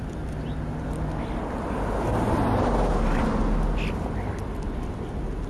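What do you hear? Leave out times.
European starlings feeding and giving harsh calls close to the microphone, over a steady low hum.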